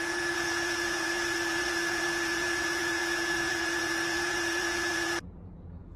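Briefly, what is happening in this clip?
A loud, unchanging electric whir with a low hum and a high whine running steadily through it, like a power tool held at constant speed.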